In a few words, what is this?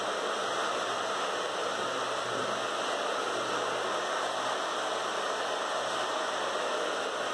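hair dryer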